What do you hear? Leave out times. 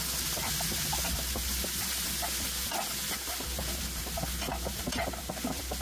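Spatula stirring and turning cauliflower florets in a hot nonstick frying pan, with scattered scrapes and clicks against the pan over a steady sizzle of frying.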